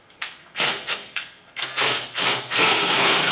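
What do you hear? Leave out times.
Cordless power tool driving out an alternator mounting bolt: several short bursts.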